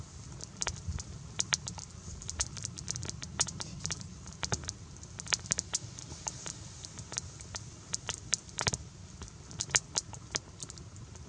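Wood campfire of sticks and twigs crackling, with irregular sharp pops and snaps, several a second, over a steady low rumble.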